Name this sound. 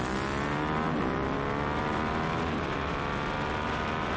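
motorcycle engine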